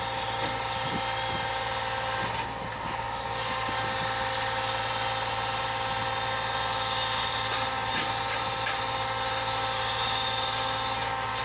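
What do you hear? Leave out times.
Brick lorry's engine running steadily to drive its truck-mounted crane, with a constant hydraulic whine while the brick grab is swung and lowered. A few light knocks from the crane and grab.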